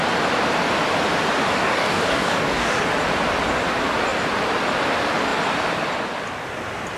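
Steady rushing roar of the fast, silt-laden Fraser River's current. About six and a half seconds in it drops to a quieter, softer rush.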